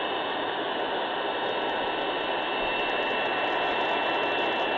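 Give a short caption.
Bare vacuum cleaner motor run on 230 V through a soft-start: a faint rising whine as it spins up.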